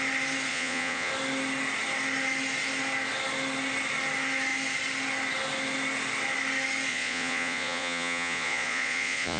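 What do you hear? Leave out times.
Matsuura 5-axis CNC machining centre milling a metal manifold: a steady spindle and cutting whine over a hiss.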